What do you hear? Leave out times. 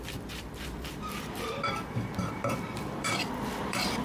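Metal fork stirring grated raw potato and flour in a bowl, with soft rustling from the shreds and irregular sharp clinks as the fork strikes the bowl's side.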